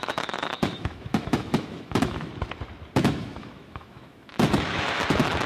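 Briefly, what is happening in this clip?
Aerial fireworks display.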